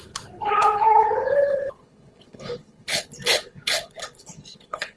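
A short, wavering animal call lasting about a second, followed by a run of soft clicks and taps.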